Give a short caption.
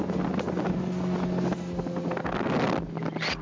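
Small motorboat's engine running steadily at speed, heard from aboard.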